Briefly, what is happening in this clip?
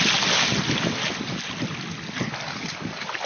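Wind buffeting the microphone over lapping water and the splashing of a toddler wading through shallow water.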